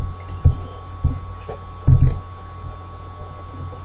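Four dull knocks in the first two seconds or so, over a steady low electrical hum and a faint high whine.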